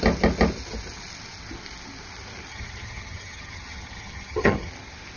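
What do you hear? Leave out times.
Chopped tomatoes and spinach sizzling and simmering in a frying pan with a steady hiss.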